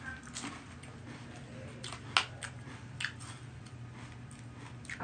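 A person chewing a mouthful of frosted corn flake cereal, with irregular crunches and clicks, the loudest about two and a half seconds in. A faint steady low hum runs underneath.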